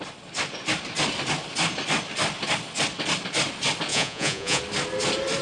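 Steam locomotive working hard, its exhaust making a quick, even beat of chuffs that grows louder, joined near the end by a steam whistle sounding a steady three-note chord.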